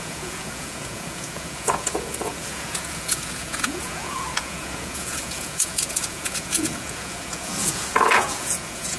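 Scattered light clicks and ticks over a faint steady hum, with a louder knock a little past seven and a half seconds in.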